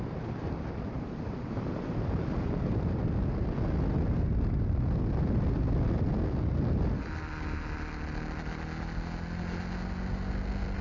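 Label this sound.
motorcycle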